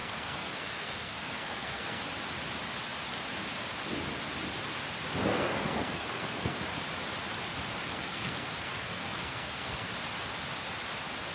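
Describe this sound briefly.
Steady rain with rolls of thunder.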